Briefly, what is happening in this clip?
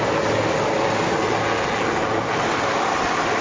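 Firefighting helicopter carrying a slung water bucket flying overhead, its rotor and engine loud and steady.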